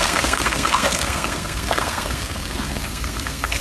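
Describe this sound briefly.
Clams and mussels bubbling and crackling in their juices in a pan over a portable gas stove, with many small pops over a steady hiss.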